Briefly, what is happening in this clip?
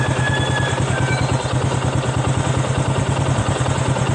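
Roadside traffic: a steady low engine hum.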